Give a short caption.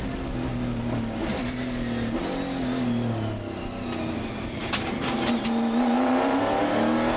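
Racing car engine heard from inside the car under hard acceleration.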